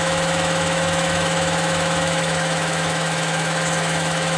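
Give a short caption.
Old 8mm film projector running steadily: an even motor-and-fan hum with the whir of the film mechanism, at one unchanging pitch and level.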